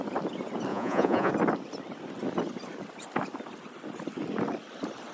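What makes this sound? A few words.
wind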